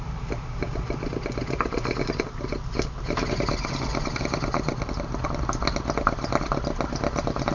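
A rapid, fairly even mechanical clicking rattle over a low hum, starting just under half a second in.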